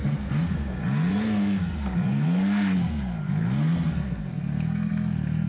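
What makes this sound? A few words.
snowmobile engine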